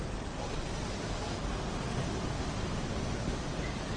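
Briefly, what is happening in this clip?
A vintage Lisbon Tram 28 streetcar running along its rails, heard from on board at an open window: a steady running noise, strongest low down, with no distinct knocks or changes.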